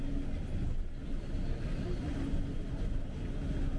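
Nova Bus LFS city bus heard from inside while riding, its powertrain running with a low rumble and a steady whine that drops out briefly in the middle and comes back.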